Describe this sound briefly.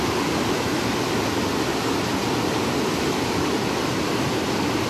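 Whitewater rapids of a mountain river rushing steadily around boulders, a loud, even roar of water.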